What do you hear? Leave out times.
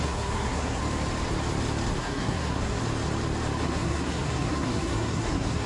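Racing kart engine running steadily at speed, heard from a camera mounted on the kart.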